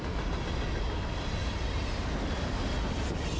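Freight cars of a long freight train rolling past close by: a steady, loud rumble of steel wheels on the rails, with a hissier edge coming in near the end.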